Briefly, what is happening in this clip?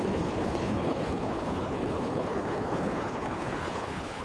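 Ocean surf breaking and washing up a beach.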